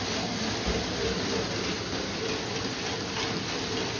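Steady hiss and whir of silk reeling machinery running, with steam rising from the hot cocoon basins.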